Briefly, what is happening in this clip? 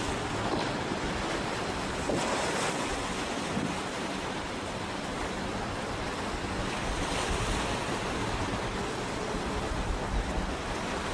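Rushing surf, boat wake spray and wind on the microphone.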